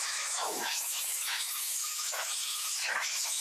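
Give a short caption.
Compressed air hissing from a blow gun on an air hose as it blasts dust off a chainsaw; a loud, steady hiss.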